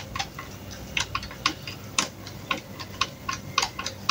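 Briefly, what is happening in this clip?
Hand screwdriver driving a screw through a metal bracket into a wooden cot post.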